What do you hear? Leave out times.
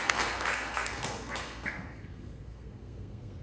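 Theatre audience applauding.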